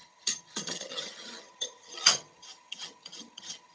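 A thick wooden broomstick being pushed through a lathe's hollow spindle, scraping and knocking against the metal bore in short irregular strokes, with one sharper knock a little past halfway.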